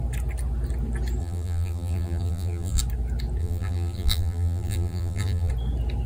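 A cat chewing and crunching food from a plate, a run of small irregular clicks with two sharper clicks near the middle, over a steady low background hum.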